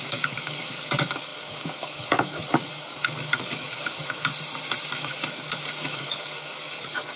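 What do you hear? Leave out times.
Chopped onion and tomato sizzling in a nonstick frying pan, stirred with a wooden spoon that clicks and taps against the pan now and then, over a steady low hum.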